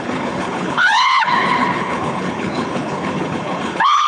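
Teenage boy screaming in fright, two short high-pitched shrieks, one about a second in and one near the end.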